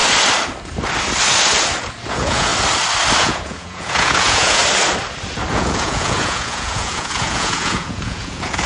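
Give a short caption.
Wind buffeting the microphone.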